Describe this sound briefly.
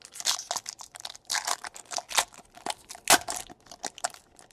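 Hands tearing open and peeling apart the foil wrapper of a trading-card pack.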